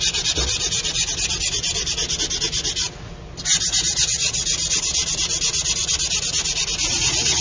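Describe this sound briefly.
Hand-held sharpening stone rubbed in rapid strokes along the steel blade edge of an M7 bayonet, a steady scraping broken by several short pauses.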